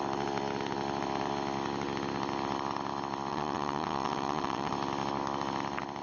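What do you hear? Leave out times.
Castor CX35N two-stroke chainsaw cutting through a larch log.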